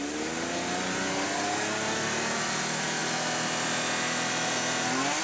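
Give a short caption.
Honda NSX NA1's V6, through a Mugen exhaust, free-revving while the car stands still.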